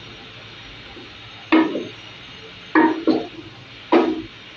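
Wooden spatula stirring a thin potato curry in a coated cooking pot, knocking against the pot about five times from a little over a second in, over a faint steady hiss.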